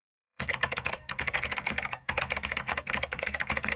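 Rapid typing on a computer keyboard: a fast run of key clicks starting about half a second in, broken by two short pauses.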